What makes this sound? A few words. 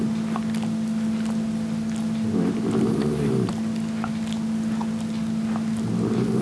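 dog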